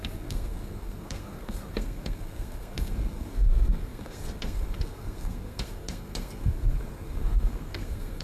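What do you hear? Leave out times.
Chalk writing on a chalkboard: a string of short, sharp taps and scratches as letters are formed.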